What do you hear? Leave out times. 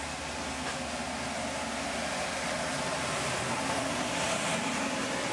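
NJ Transit commuter train of multilevel coaches rolling past at a station platform, a steady low hum under the rumble of the cars.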